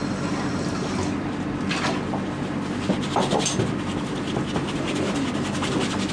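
A brush working oil paint onto a stretched canvas: a few short scratchy strokes, then a quick run of rasping scrubbing strokes, over a steady low room hum.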